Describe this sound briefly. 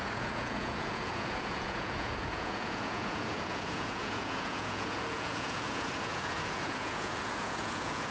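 Street traffic: buses and cars passing on a wet road, a steady hiss of tyres and engines.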